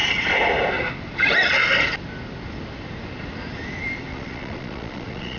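Electric radio-controlled cars passing close by at speed, two quick passes just over a second apart, each a short whining rush that comes and goes; the second is the louder.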